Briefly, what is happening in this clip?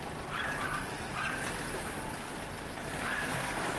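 Van driving past close by.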